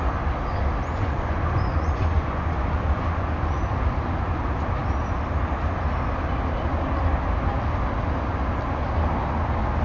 Kazimierz, Kraków, Polska - Summer in the city
Summer afternoon at Wisła river bank. You can hear the city sounds in the distance.
Krakow, Poland